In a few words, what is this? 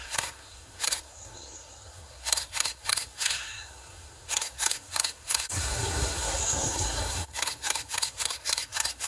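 camera shutter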